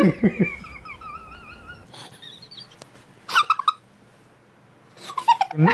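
A man and a woman laughing, the laughter trailing off within the first half second. A faint wavering high-pitched sound follows for about a second and a half. A short burst of laughter comes about three and a half seconds in, then a brief near-silent pause before the voices return at the end.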